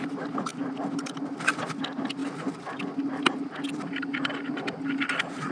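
Scattered light clicks and taps as a cell booster's metal outside antenna, its spring mount and cable are handled and fitted together by hand, over a faint steady hum.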